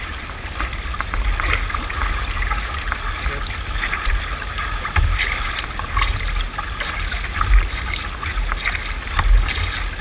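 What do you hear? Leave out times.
Water rushing and splashing against the bow of a paddled boat moving down a fast river, a steady wash full of small spatters, with irregular low thumps underneath.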